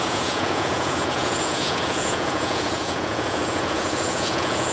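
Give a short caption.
Stationary locomotive at a standstill, giving a steady, loud running noise with a hiss, unchanging throughout.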